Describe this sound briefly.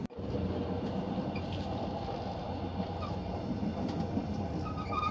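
Passenger train running, heard from the vestibule between cars: a loud, steady rumble of wheels on track with the clatter between the carriages.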